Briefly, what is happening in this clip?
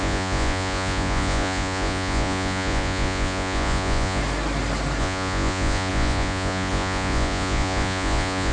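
Steady low electrical hum with an even hiss over it, unchanging throughout, with no distinct knocks or clicks.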